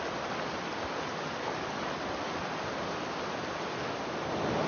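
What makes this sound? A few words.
river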